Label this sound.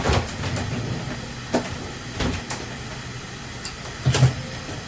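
kitchen clatter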